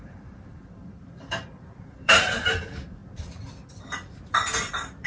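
Dishes and cutlery clinking and clattering as they are handled, a handful of short sharp knocks, the loudest about two seconds in.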